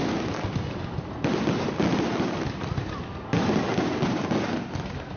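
Castillo fireworks display: shells bursting one after another over dense, continuous crackling, with fresh loud volleys just after the start, about one and a half seconds in and about three and a half seconds in.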